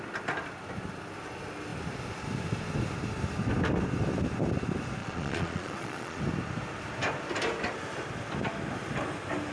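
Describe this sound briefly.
Hydraulic excavator's diesel engine running steadily as it loads hard clay and rock into a steel dump truck body.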